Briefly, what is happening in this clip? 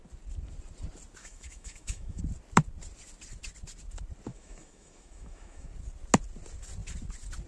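Hands rolling and shaping soft bread-dough balls in a bed of flour: faint rubbing and patting, with a few sharp clicks.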